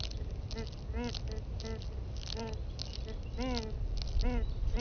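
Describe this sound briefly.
Whites MX Sport metal detector's audio chattering.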